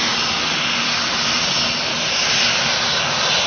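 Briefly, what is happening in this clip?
The twin Pratt & Whitney Canada PW615F turbofans of a Cessna 510 Citation Mustang business jet whine and hiss as the jet taxis toward the microphone, growing steadily louder.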